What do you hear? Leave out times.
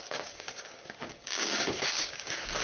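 A small cardboard box being opened by hand: scattered scuffs and taps of the flaps.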